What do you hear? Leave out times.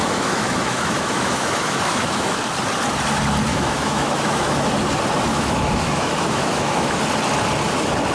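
Motor boat engine running steadily under way, with water rushing past the hulls.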